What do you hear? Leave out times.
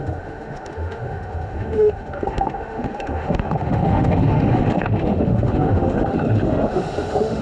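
Underwater sound of scuba diving heard through the camera housing: a diver's regulator breathing.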